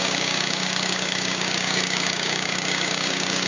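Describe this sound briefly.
Garden tractor engine running hard at a steady, high speed under load as it pulls a weight-transfer sled.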